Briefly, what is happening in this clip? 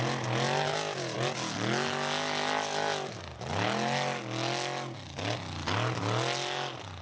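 Mud Stick mega truck's engine revving up and down over and over.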